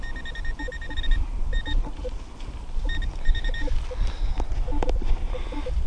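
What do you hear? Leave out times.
Metal detector pinpointer beeping in the hole, short high beeps coming singly and in quick runs as it finds the target, with lower short blips from the detector mixed in. A constant low rumble runs underneath.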